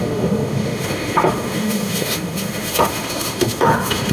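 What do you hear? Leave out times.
Metal clinks and knocks from a rear disc brake being reassembled by hand: the brake pads and caliper knocking against the steel caliper bracket.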